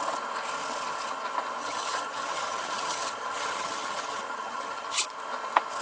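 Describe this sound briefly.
Sanding sponge rubbed by hand over a dark-stained wooden gunstock, a continuous scratchy rasp over a steady hum, with a few light knocks. The stock is being sanded back to remove light glue marks along the wire inlay.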